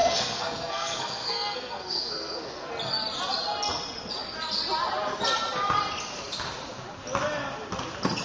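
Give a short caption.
Basketball game on a hardwood gym court: the ball bouncing on the floor, short high sneaker squeaks and players' voices calling out, echoing in the large hall.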